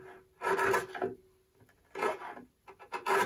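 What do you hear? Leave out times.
Bench chisel paring a small hardwood block by hand: a string of short scraping cuts at an irregular pace, each stroke shaving off wood.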